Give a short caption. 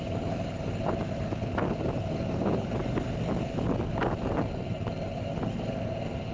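Dirt bike engine running steadily while riding over rock, with short knocks scattered throughout.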